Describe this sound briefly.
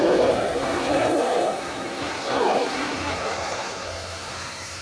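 A 250-bar high-pressure water jet from a handheld lance blasting against a loader's steel wheel rim: a continuous hissing spray over a steady low hum, swelling louder at times as the jet moves across the metal.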